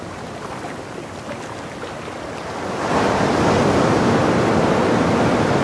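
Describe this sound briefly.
Ocean surf breaking and washing up over sand and rocks, swelling and ebbing as the waves come in.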